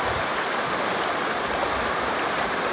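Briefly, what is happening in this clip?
A rocky river rushes steadily over shallow riffles and small rapids.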